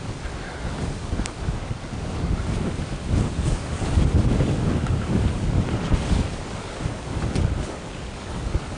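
Wind blowing across a handheld phone's microphone, a low rumble that gusts harder in the middle.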